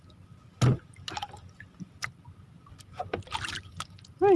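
Heavy thuds on the wooden boards of a small outrigger boat as a freshly caught fish is held down and struck, one right at the start and another about a second in, followed by a few light knocks. A short vocal exclamation near the end.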